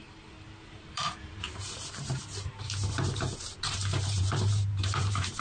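Silicone spatula scraping and spreading cake batter in a paper-lined baking pan, and the pan being shifted on the stone counter to level the batter. Irregular scrapes and small knocks follow a sharp knock about a second in.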